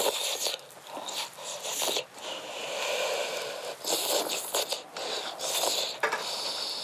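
A person slurping noodles with chopsticks, sucking long strands up from the bowl in a series of several noisy draws, some over a second long, with short pauses between.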